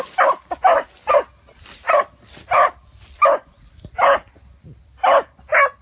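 Dogs barking on the trail of a rabbit they are chasing through brush: a string of about ten short barks, about two a second at first, then spacing out toward the end.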